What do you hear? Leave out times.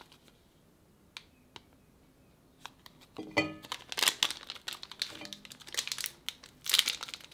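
Plastic chocolate-bar wrappers crinkling and tearing as they are peeled open by hand, in runs of crackle with short pauses between them.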